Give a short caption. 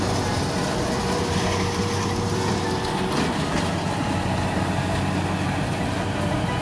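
Kubota DC70 crawler combine harvester running steadily while it cuts rice: its diesel engine and harvesting machinery make a continuous, even machine drone.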